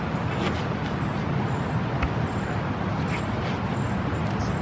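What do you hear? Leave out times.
Outdoor background of steady hiss with a short high chirp repeating at an even pace, and faint scattered clicks and scrapes of a knife cutting the hide off a wild dog carcass.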